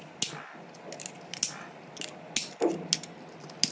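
Sharp, irregular plastic clicks and snaps as a pry tool works around the rim of a small plastic fan's round cover, prising it loose from the housing.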